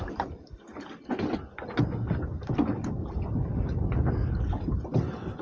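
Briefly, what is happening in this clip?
Small waves lapping and slapping irregularly against the hull of a small boat.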